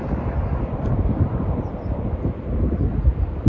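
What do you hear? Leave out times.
Wind buffeting the microphone in uneven gusts, a low rumbling roar that surges and drops.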